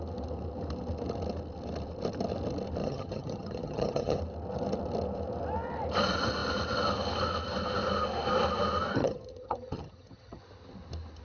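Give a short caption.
Wind and wet-road tyre noise from a bike on the move, with a car's engine running alongside at close range.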